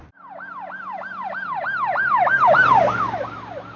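Emergency vehicle siren wailing in quick rising-and-falling sweeps, about three a second. It starts suddenly, swells louder, then fades as it passes.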